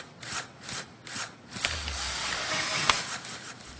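Small toy robot's mechanism clicking and rasping: a run of quick clicks, about four a second, then a longer grinding rasp with one sharp click near the end.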